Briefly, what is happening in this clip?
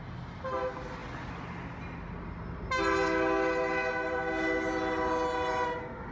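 Diesel freight locomotive's horn sounding for a grade crossing over the rumble of the passing train.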